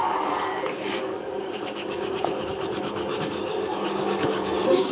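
Pencil scratching on paper as small dark spots are shaded in, in short rubbing strokes.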